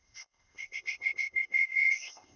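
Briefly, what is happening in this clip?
A person whistling to call a dog.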